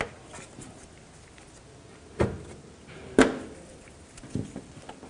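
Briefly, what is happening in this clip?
Plastic push-pin clips being pressed into a plastic engine splash shield.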